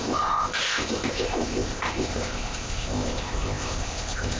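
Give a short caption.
Chickens clucking.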